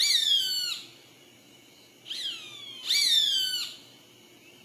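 Roadside hawk calling: three high, downward-slurring screams, the first and last each nearly a second long, with a shorter one between them.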